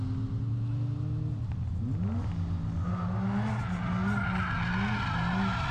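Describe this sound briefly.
A drifting car's engine revving up and falling back again and again, with its rear tyres squealing as they slide.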